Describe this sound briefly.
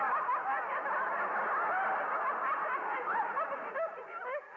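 Studio audience laughing heartily at a radio sitcom gag.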